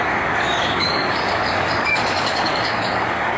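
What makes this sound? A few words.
bird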